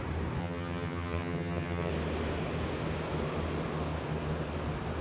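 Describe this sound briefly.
A steady engine hum, unchanging throughout, under a constant wash of surf and wind noise.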